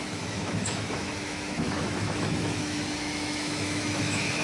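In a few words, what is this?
die cutter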